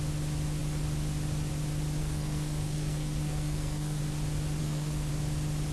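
Steady hiss with a constant low hum: the background noise of a soundless film transfer. No sound of the sidecar's engine.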